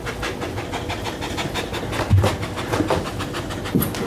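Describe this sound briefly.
A dog sniffing and snuffling into a comforter in quick runs of short sniffs, with the bedding rustling.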